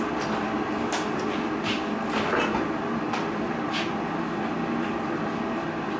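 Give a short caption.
Air fryer running steadily with its fan whirring while it roasts. A few short knocks and clatters break in.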